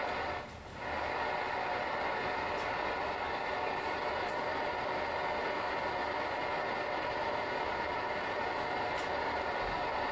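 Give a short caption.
Steady hiss of receiver noise from a Kenwood TS-940 HF transceiver's speaker while its receiver alignment is being adjusted.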